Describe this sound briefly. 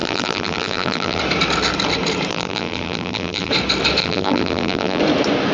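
Garden-scale live steam train running on outdoor track: wheels and small rolling stock rattling and clicking over the rails.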